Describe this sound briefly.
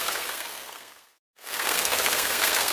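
Heavy rain falling hard: a dense, steady hiss flecked with the ticks of individual drops.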